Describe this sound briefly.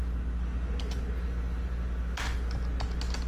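A few scattered keystrokes and clicks at a computer keyboard, spread out with long gaps between them, over a steady low hum.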